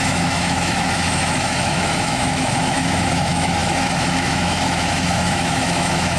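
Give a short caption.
Airbus H225 helicopter's twin turboshaft engines and turning rotors running steadily on the ground after start-up: a high thin turbine whine over a lower hum, even throughout.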